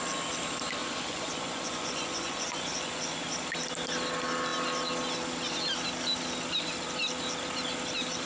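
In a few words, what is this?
insects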